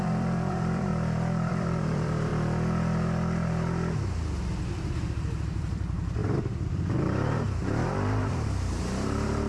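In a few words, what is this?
ATV engine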